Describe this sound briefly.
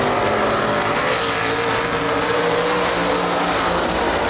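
Street stock race cars running laps on a dirt oval, several engines at once. Their loud, steady drone rises and falls in pitch as the cars pass.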